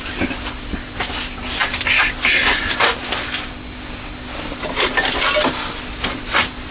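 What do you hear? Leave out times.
Scattered light clicks and knocks of objects being handled on a workbench, over a faint steady hum.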